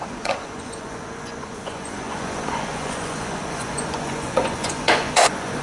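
Cumin seeds sizzling faintly in hot oil in a pan, with two sharp metallic clinks a little after five seconds in.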